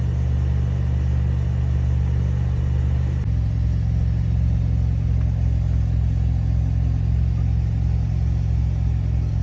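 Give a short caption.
Toyota Camry engine idling steadily.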